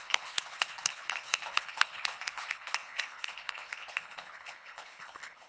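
Audience applauding, with some sharp, close claps standing out; the clapping thins and dies away over the last two seconds.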